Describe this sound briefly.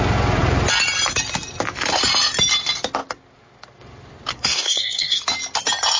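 A car engine idling with a steady hum.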